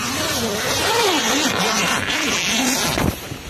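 Tent door zipper being pulled open: a rasp of about three and a half seconds whose pitch wavers with the pull, ending in a sharp click.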